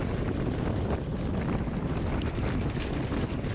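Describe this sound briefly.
Strong wind buffeting the microphone on a sailing yacht's deck, over the steady rush of waves and spray as the boat beats into rough sea.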